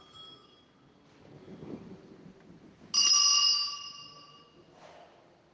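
Altar bell struck once a little over two and a half seconds in, ringing and fading over about a second and a half, with the tail of an earlier ring dying away at the start. It is the bell rung at the elevation of the chalice during the consecration at Mass.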